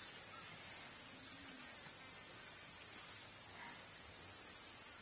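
A steady, high-pitched drone of insects in the dry forest, unchanging throughout.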